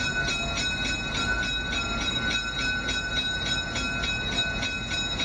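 GE 44-ton diesel-electric locomotive running and rolling slowly, heard from inside its cab: a steady engine rumble with a steady high whine over it.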